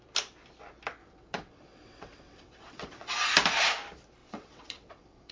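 Plastic snap clips of an Asus Vivobook F505ZA laptop's keyboard deck being pried loose with a thin pry tool run along the panel edge: a few sharp clicks, then about a second of scraping and crackling a little after three seconds in, the loudest part, then a few light ticks.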